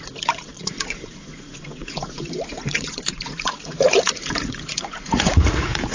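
Water trickling and dripping, with scattered small clicks from handling the fish and the scale's clip. A few dull low knocks come near the end.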